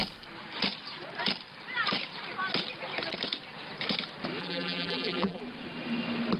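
A steel bar striking brick and concrete in sharp, regular blows, about one every two-thirds of a second, as a wall is chipped away by hand.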